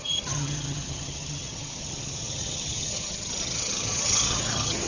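Outdoor ambience beside floodwater: a steady high hiss, with a few short insect chirps at the start, and a low motor-like hum that comes in about half a second in and cuts off just before the end.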